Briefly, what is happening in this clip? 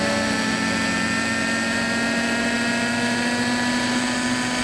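Radio-controlled scale Bell helicopter's engine running as its rotor spins up, the pitch slowly rising and wavering.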